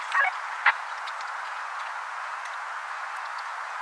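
Steady outdoor hiss, with two short, sharp sounds within the first second.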